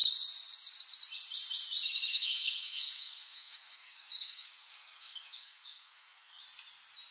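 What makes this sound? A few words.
songbird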